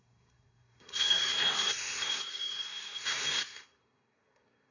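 Cordless drill/driver running in one burst of about three seconds, driving a screw into a pine board: a steady high motor whine that dips in pitch briefly partway through, swells again near the end and cuts off abruptly.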